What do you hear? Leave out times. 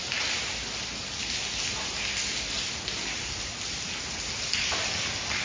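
Steady rain falling, an even hiss with a few louder spatters.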